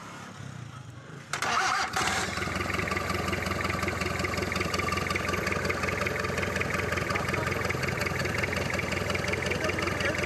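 Turbocharged EFI diesel engine catches suddenly about one and a half seconds in, then runs steadily at idle.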